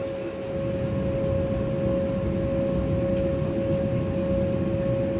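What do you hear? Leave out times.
Airliner cabin noise while taxiing: a steady engine whine over a low rumble.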